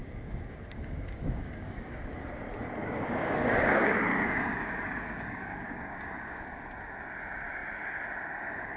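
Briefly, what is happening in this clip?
Wind buffeting the microphone of a bicycle-mounted camera.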